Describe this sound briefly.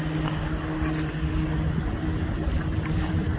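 A boat's engine running at a steady speed, giving a low, even drone.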